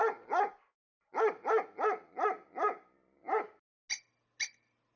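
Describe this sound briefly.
A run of separate animal sounds: two arching pitched calls.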